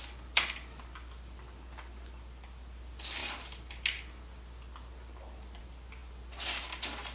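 Hands handling chopped pecans and things on a kitchen table: soft rustles with sharp clicks about half a second in, again midway, and a short cluster near the end, over a steady low hum.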